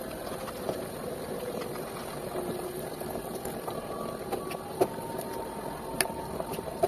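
Vegetable curry boiling in a steel pot on a gas burner, a steady bubbling hiss. A few sharp clinks of a steel spoon against the pot come in the second half as a liquid is poured in and stirred.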